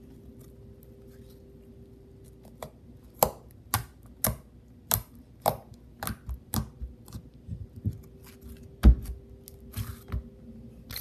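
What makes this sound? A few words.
slime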